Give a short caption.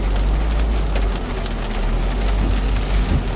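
Heavy rain pelting a car's roof and windscreen, heard from inside the car, with a low rumble underneath and scattered small raindrop ticks.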